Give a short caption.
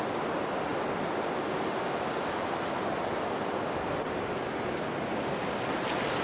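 Waterfall.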